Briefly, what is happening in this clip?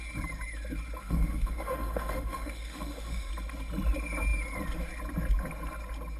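Wind buffeting the microphone over water rushing and slapping against a fishing kayak's hull as a hooked tarpon pulls it through the chop, with irregular knocks and splashes throughout.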